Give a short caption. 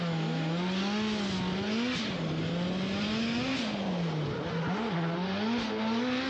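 Toyota AE86 drift car's engine heard from inside the car, revving up and down over and over as the throttle is worked through a drift run.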